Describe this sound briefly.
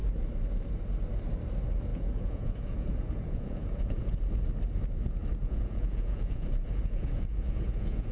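Inside the cab of a 2006 Ford F-150 driving along a dirt road: a steady, loud low rumble of engine and tyres, with a few faint clicks or rattles.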